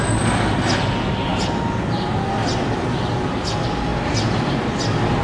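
Street ambience: the steady hum of vehicle traffic, with short high ticks now and then.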